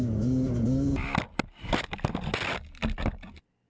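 Dirt bike engine running with a wavering pitch, then about a second in a jumble of crashing, scraping and rustling noise with sharp knocks as the bike goes down in tall grass. The sound cuts off suddenly shortly before the end.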